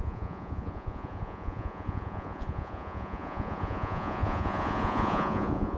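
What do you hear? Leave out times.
Wind rumbling on the microphone of a moving vehicle, with an oncoming car passing close by.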